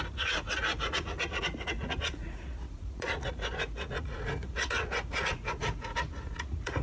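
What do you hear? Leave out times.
Butter knife scraping and rubbing in short, irregular strokes as it is run around the edge of a set gelatin gelli plate in its mold, breaking the suction seal to release it.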